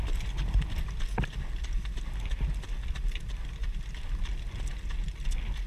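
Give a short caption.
A Standardbred harness horse's hooves clip-clopping on a dirt racetrack as it pulls a sulky, with wind rumbling over the microphone throughout.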